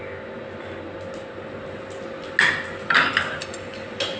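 A metal spatula knocks sharply against the pan about two and a half seconds in, then gives a few lighter clinks and scrapes as it works under the roti.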